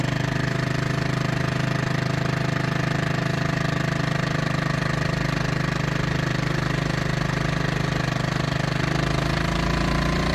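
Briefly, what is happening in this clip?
Honda 2.3 hp four-stroke single-cylinder outboard motor running, pushing a kayak along, with water rushing past.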